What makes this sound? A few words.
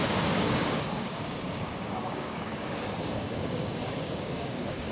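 sea waves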